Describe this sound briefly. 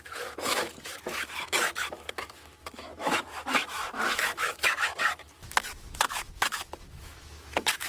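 Stiff-bristled snow brush scrubbing snow and ice off a Jeep's bumper in quick, repeated scratchy strokes.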